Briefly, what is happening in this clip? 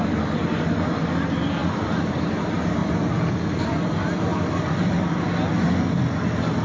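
Ford pickup truck's engine running steadily at high revs under heavy load as it drags a weight-transfer pulling sled.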